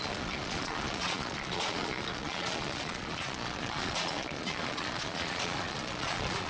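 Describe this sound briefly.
Hail falling hard on pavement and vehicles.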